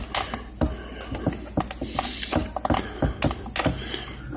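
Quick, irregular plastic clicks and taps, a few a second, from buttons being pressed on a RadioShack 12-262 weather radio during its first setup.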